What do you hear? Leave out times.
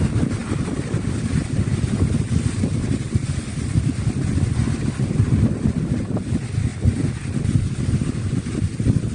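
Strong wind buffeting the microphone: a loud, uneven low rumble with a faint hiss of wind above it.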